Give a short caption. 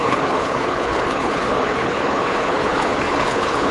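Steady road noise inside a moving car's cabin: tyres running on wet asphalt, with the car's engine under it.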